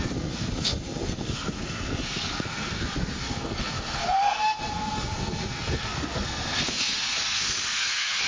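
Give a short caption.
Wind buffeting the microphone while a GWR steam locomotive moves through the yard.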